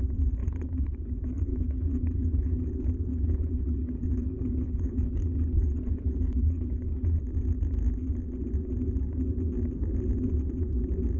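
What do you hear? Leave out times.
Yeti SB130 mountain bike rolling along a gravel track: a steady low rumble from the ride, with a light scatter of small crackles from the stones under the tyres.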